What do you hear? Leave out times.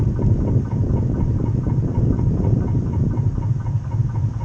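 A 1/12-scale HMCC Badger model boat's drive motor and propeller running steadily, a low hum and throb carried through the hull to the bow, with water washing along the hull in uneven swells.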